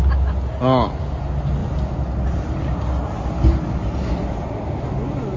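Steady low outdoor rumble with a short voice sound about a second in and a single dull thump near the middle.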